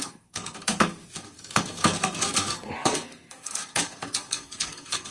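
Screwdriver turning out the processor heatsink screws on a Dell OptiPlex 9010's motherboard: a quick, irregular run of light metallic clicks and scrapes.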